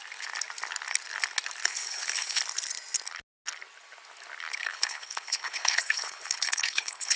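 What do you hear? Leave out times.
Kitchen clatter as groceries are put away: many small clinks and knocks of glass, crockery and packaging.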